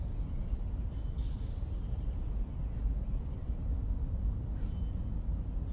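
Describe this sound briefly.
Insects calling.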